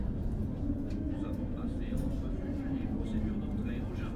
tokyo, airport, passport control
at the passport control gate after arriving at the airport - fingerprint computer and some background sounds
international city maps - topographic field recordings and social ambiences